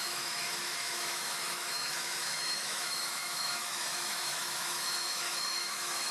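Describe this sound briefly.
CNC router's spindle motor running at high speed with its bit cutting into a wooden board, a steady high whine over the rush of the cut.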